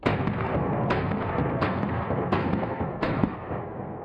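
Stag Arms AR-15 Model 1 semi-automatic rifle in 5.56 firing five shots at a steady pace, about one every 0.7 s.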